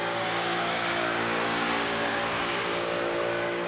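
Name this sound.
car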